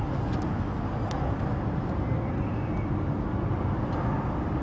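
Steady low rumble of outdoor background noise, with two faint clicks in the first second and a half.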